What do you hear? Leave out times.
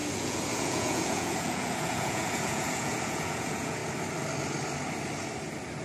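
Volvo B9TL double-decker bus with Wright Eclipse Gemini 2 body, engine running as it pulls away and drives past.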